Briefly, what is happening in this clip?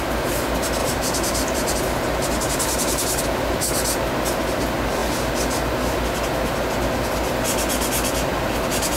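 Felt-tip marker rubbing and scratching across paper in repeated colouring strokes, faint, with bursts of stroking that come and go.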